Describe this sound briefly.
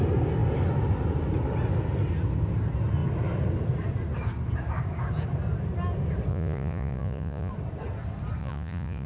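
An aircraft flying over.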